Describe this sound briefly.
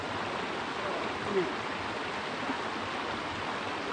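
Creek water spilling over a beaver dam of sticks, a steady rushing noise.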